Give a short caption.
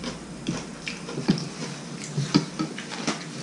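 Two people eating nam ngiao noodle soup at close range: slurping and chewing, with spoon and chopsticks clicking against ceramic bowls at irregular moments.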